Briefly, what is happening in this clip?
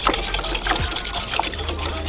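Wire whisk beating eggs and water in a glass bowl: faint, quick, irregular clicks of the wires against the glass with the liquid being stirred.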